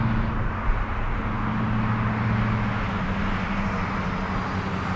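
Parrot Bebop quadcopter's propellers buzzing steadily as the drone flies low past the pilot; the hum drops a little in pitch about halfway through.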